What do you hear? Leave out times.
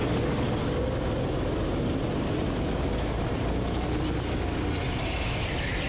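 Engine of a Sodi rental kart heard from on board, running hard as the kart laps, its pitch rising and falling with the throttle through the corners.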